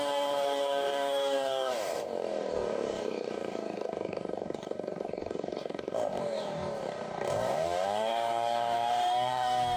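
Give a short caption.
Stihl 070 two-stroke chainsaw at full throttle ripping lengthwise through ulin ironwood, its engine pitch wavering under the load of the cut.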